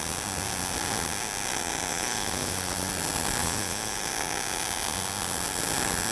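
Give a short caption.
MIG welding arc from an ESAB Rebel 235 in sMIG mode, running steadily at about 100 amps and 18 volts on an uphill fill pass in a groove joint. The wire stickout has been lengthened, and the machine is raising its voltage to compensate.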